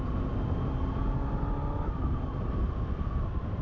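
Kawasaki ZX-10R inline-four engine running at a steady cruise, a steady whine over heavy wind noise on the microphone.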